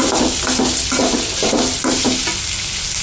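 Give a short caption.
Onions, peanuts and green chillies frying in oil in a metal kadai.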